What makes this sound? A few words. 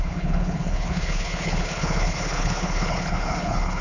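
truck engine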